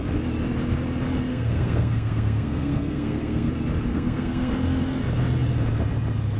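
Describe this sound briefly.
CFMOTO 450MT's parallel-twin engine pulling under way, its pitch repeatedly climbing and dropping back as the throttle is worked and gears change.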